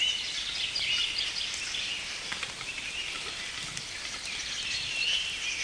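Birds calling in a run of short high chirps and trills over a soft, steady hiss of light rain in the forest.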